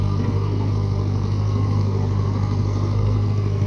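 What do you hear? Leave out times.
Diesel engines of a JCB backhoe loader and a Massey Ferguson tractor running steadily at low revs, a deep, even hum.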